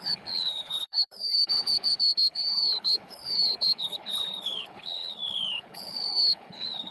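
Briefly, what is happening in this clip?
Golden-bellied gerygone (remetuk laut) singing.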